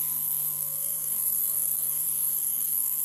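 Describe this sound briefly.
Hot air gun blowing steadily with a high whine and hiss, heating a small IC on a motherboard for rework.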